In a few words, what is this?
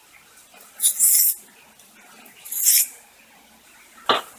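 knife sharpening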